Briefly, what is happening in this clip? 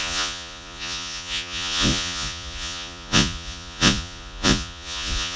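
Hatchet chopping into a branch of a fallen dying tree.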